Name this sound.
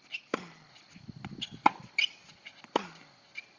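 tennis ball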